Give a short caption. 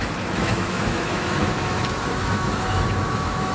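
Steady rumbling, rushing noise of iron-ore pelletizing machinery, with a rotating balling drum tumbling wet concentrate into pellets.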